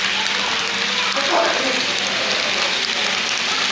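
HO-scale double-stack container train rolling past close by: a steady hiss of metal wheels running on the rails, with fine rapid ticking through it.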